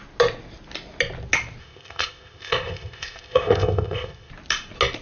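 A fork clicking and scraping against a serving plate as food is picked up. It makes a string of short, sharp clicks at uneven intervals.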